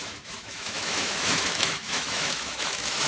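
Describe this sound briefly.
Plastic carrier bag rustling and crinkling in bursts as clothes are packed back into it.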